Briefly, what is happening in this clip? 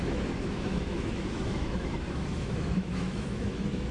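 Double-stack intermodal container cars rolling past at speed.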